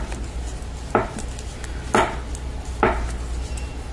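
Knitting needles clicking against each other as stitches are purled: four short sharp clicks about a second apart, the third the loudest.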